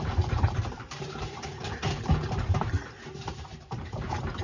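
Hotpoint washing machine drum turned by hand, its bearings giving a low, uneven growl with a few sharp knocks. The drum has no play and the owner says the slight growl has not worsened since he got the machine.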